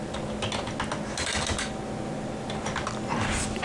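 Computer keyboard typing: a run of irregular key clicks as a word is typed in.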